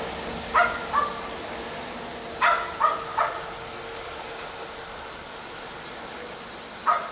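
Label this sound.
animal calls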